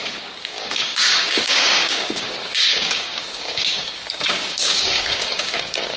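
Footsteps crunching over debris, with irregular sharp clicks and cracks about every half second to a second.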